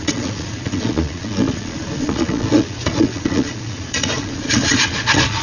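Slotted spatula scraping and rubbing against a frying pan in short strokes as it works under a crêpe, over faint sizzling.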